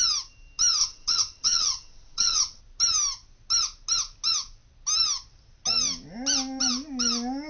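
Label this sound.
dog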